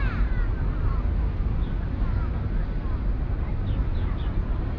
Xinbeitou, Taipei - In the Park
in the Park